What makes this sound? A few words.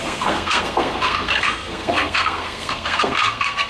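construction work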